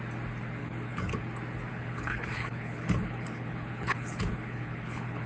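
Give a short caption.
Chopped vegetables dropped by hand into a stainless steel pressure cooker of lentils, making a scatter of light taps and patters. A steady low hum runs underneath.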